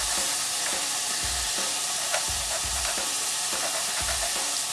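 Mushrooms frying in a pan with a steady sizzle, and a kitchen knife slicing cured sausage on a plastic cutting board, giving dull knocks about once a second.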